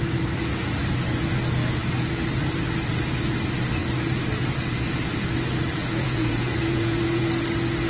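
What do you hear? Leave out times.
Cabin noise of a Boeing 787-10 taxiing after landing: a steady drone from the engines at taxi power.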